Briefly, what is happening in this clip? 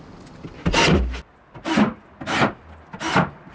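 Cordless drill-driver driving screws into gypsum board over metal studs, in about a dozen short bursts.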